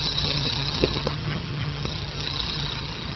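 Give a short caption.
A domestic cat purring steadily.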